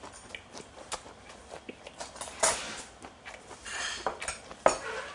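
A man chewing a mouthful of food at a table, with scattered small clicks and clinks of tableware. Two sharper clinks stand out, one about two and a half seconds in and a louder one near the end.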